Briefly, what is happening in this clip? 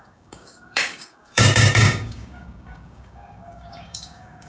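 Wooden spoon and metal slotted spoon knocking and scraping against an enamel bowl as food is mixed in it, in a run of irregular clatters.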